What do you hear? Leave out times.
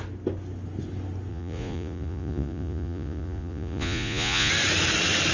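DeWalt cordless drill boring pin holes into the bottom of a walnut shuttle body.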